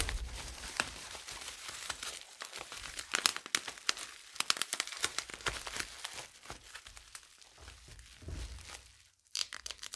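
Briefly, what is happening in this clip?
Plastic bubble wrap crinkling and crackling as it is pulled off a puzzle cube by hand.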